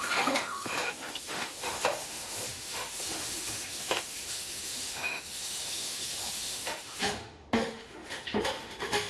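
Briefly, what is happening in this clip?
Dishes and cutlery clinking and clattering as a kitchen is tidied and dishes are put away.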